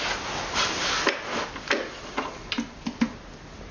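Crinkling and rustling of plastic sheeting and paper towel as a hand works around a motorcycle's rear brake caliper during bleeding. This is followed by about half a dozen light clicks and knocks from handling.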